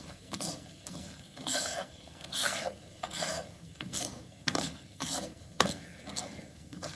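Metal ladle scraping and stirring coarsely ground moong dal as it roasts in ghee in a metal kadai, about two uneven strokes a second over a low sizzle.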